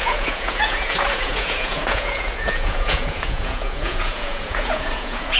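Capuchin monkeys feeding at close range alongside squirrel monkeys: scattered sharp snaps and cracks of food and twigs, with short high chirps and whistles. A steady high drone of insects and birds calling sits behind.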